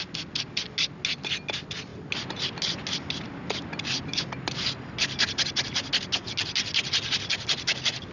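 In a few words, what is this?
shovel on concrete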